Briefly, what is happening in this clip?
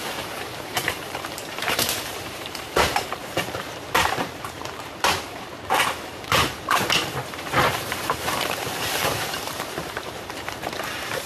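Irregular sharp knocks and clicks, a few of them loud.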